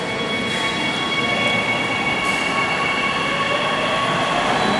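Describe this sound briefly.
Ui-Sinseol Line light metro train pulling away in the tunnel.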